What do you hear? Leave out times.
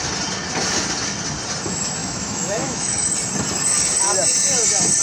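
Passenger train coach running on the rails, heard from an open window: a steady rumble of wheels on track.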